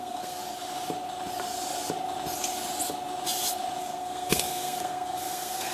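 Milking-parlor vacuum system running: a steady hiss of air drawn through the milking clusters under a steady whine, with pulsators clicking about once a second.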